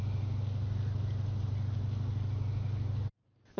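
Sand dredge running with a steady low drone while sandy slurry gushes from its discharge pipe; the sound cuts off suddenly near the end.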